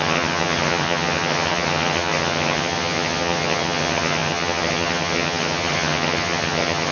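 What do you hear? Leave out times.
Waterfall: a steady, loud rush of falling water.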